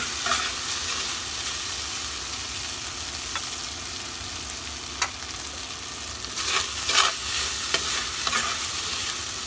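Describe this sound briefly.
Minced meat sizzling in a frying pan while a spatula stirs and scrapes it around the pan.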